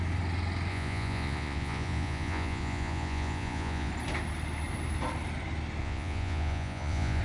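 Heavy diesel engine of a hydra crane running with a steady low drone; the engine note rises a little near the end.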